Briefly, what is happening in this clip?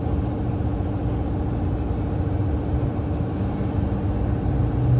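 Steady mechanical hum of a running motor, with several held tones and no change in pitch or level.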